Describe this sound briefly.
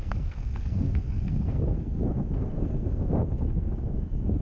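Wind rumbling on the microphone of a rider-worn camera during a mountain bike descent on a dirt trail, with the bike's frequent clatter and knocks over bumps and roots.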